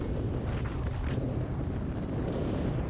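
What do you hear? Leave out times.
Vehicle engine running steadily under way, with heavy wind buffeting the microphone.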